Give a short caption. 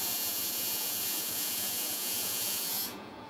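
Electric tattoo machine running in stretches with a high, hissy buzz.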